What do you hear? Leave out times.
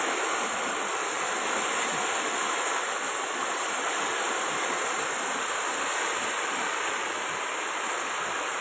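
Floodwater rushing in a steady, loud torrent across a paved road: runoff from the mountain after heavy rain, overflowing the roadway.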